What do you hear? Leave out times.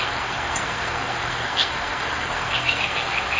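Wild birds chirping and calling now and then over a steady outdoor hiss.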